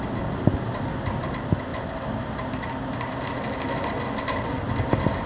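Rain falling steadily as an even hiss, with irregular sharp ticks of drops striking a hard surface; the ticking thickens a little past the middle.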